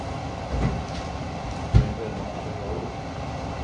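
Large stockpot of fish-head stew boiling on the stove, a steady low bubbling rumble. A soft knock comes about a second in and a sharper, louder knock about two seconds in.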